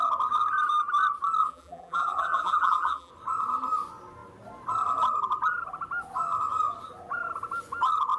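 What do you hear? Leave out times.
Zebra dove (perkutut) singing over and over.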